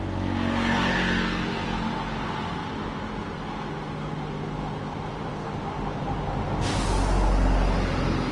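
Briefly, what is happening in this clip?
Road traffic.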